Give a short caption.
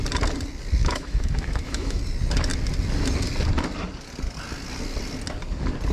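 Giant Reign mountain bike ridden fast down a rough, rocky trail: a constant low rumble of wind and tyres, with many sharp knocks and rattles as the wheels and frame hit rocks.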